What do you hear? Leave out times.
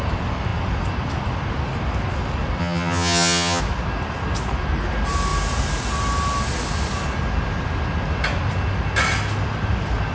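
Sounder commuter train standing at the platform with a steady low rumble.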